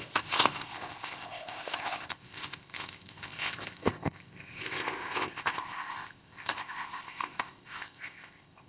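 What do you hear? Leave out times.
Footsteps and rustling through grass and dry leaf litter, with irregular crunches and crackles of dry leaves underfoot.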